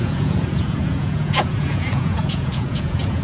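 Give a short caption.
Wind rumbling on the microphone outdoors.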